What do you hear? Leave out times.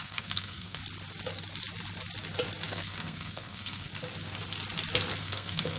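Drumstick (moringa) leaves frying in hot oil tempering with onions in a pan, sizzling and crackling steadily as they are stirred.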